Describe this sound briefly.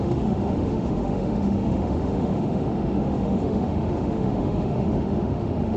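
Steady road and tyre noise inside a car cruising on a wet highway.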